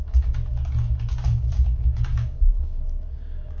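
Typing on a computer keyboard: a quick run of keystrokes entering a short two-word phrase, stopping about three seconds in.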